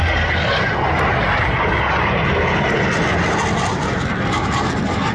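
Jet noise from a Blue Angels F/A-18 Super Hornet, its twin turbofan engines running as it flies past during an airshow solo pass: a loud, continuous noise.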